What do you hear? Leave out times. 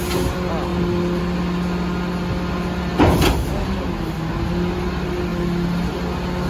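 Volvo garbage truck's diesel engine held at raised revs, a steady hum, driving the Mazzocchia rear-loader's hydraulic packer as it compacts cardboard.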